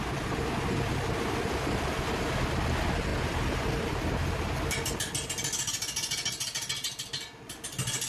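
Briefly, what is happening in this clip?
Large wood lathe turning a big log, its motor running steadily.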